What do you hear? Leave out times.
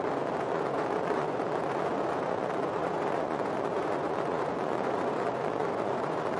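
Airbus A330 cabin noise in cruise flight: the steady rushing of engines and airflow heard inside the passenger cabin, with a faint even hum underneath and no change throughout.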